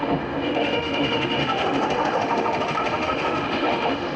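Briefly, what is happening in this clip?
Flat steel hand file rasping back and forth across a laminated wood knife handle, shaping and smoothing its edge.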